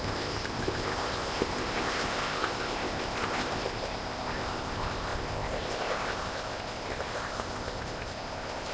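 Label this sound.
water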